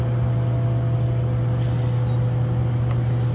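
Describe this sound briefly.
A steady low hum runs throughout.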